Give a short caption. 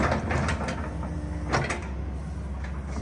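Kobelco SK135SR-3 excavator's diesel engine running steadily while the machine swings and turns on its steel crawler tracks, with frequent irregular metallic clanks from the tracks and undercarriage.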